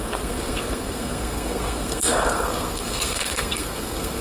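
Close-up eating sounds of biting into a meatball slider with baked spaghetti buns: one sharp click about two seconds in, then a quick flurry of small crunchy clicks.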